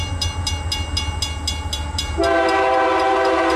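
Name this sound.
crossing bell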